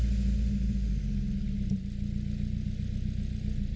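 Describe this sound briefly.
2015 Subaru WRX's turbocharged 2.0-litre flat-four, breathing through a muffler-delete axle-back exhaust.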